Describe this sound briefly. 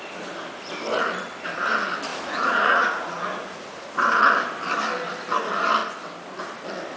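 Two puppies play-fighting, vocalising in short irregular bursts of growls and yips.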